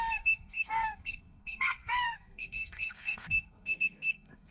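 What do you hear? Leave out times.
Waterfowl calling: runs of repeated honks in quick groups of several, with short high steady whistles between them.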